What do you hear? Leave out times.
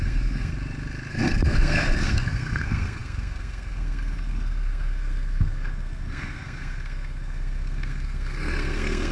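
An enduro dirt bike's engine heard from on the bike, running along a rough trail with several brief swells of throttle, with clattering and scraping from the bike over the ground.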